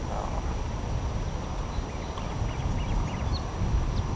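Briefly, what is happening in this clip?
Steady low outdoor rumble of wind and water.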